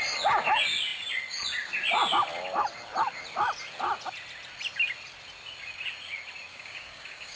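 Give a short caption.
Wildlife ambience of animal calls: bursts of quick, high chirping notes come and go.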